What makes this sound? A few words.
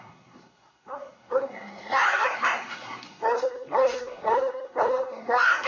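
dog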